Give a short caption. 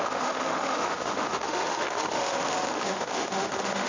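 Outboard motor running at speed, pushing an aluminum jon boat through the water.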